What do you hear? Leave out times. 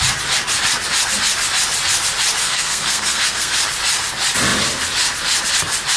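Hand sanding with a sanding pad: quick, even circular strokes scratching over dried wood filler on accent-wall trim boards to smooth it flush before painting.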